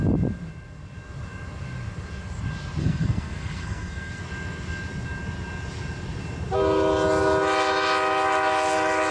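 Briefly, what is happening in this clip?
Amtrak passenger train's diesel locomotive sounding its horn on the approach to a grade crossing.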